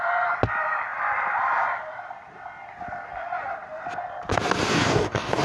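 A girl's brief laugh at the start, with a single sharp click just after. From about four and a half seconds in, loud crackling and rubbing from the camera being handled right at its microphone.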